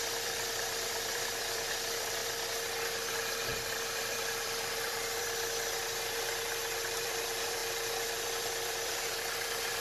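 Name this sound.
car engine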